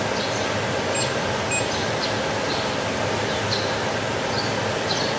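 Water-cooled handheld fiber laser welding machine running after switch-on: its cooling unit gives a steady fan-like noise with a low hum, with a few faint short high chirps on top.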